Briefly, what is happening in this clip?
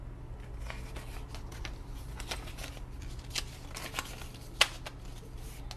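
Paper dollar bills rustling and flicking as they are handled and sorted by hand.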